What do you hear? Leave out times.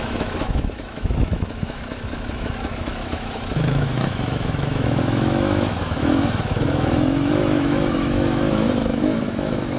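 Husqvarna TE250 dirt bike engine under way over rocky ground.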